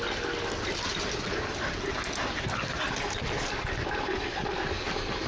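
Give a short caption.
A dog whining and yipping briefly a few times, over a steady background hiss.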